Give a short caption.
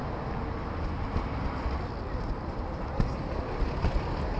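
City street traffic: cars and trucks passing on the road alongside the sidewalk, a steady rumble of engines and tyres.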